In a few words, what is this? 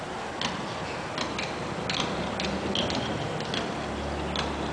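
ticking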